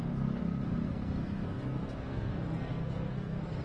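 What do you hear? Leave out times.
Busy city street traffic.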